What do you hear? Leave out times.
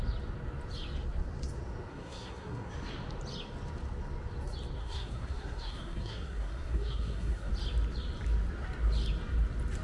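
Cat chewing and smacking on wet cat food.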